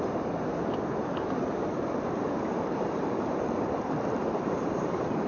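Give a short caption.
Fast river current rushing steadily over rocks and riffles.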